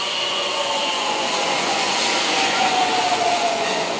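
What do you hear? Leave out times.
JR West 223 series electric train pulling in and slowing past the platform, its inverter and traction motors whining with a pitch that falls steadily as it brakes, growing louder as the cars draw alongside.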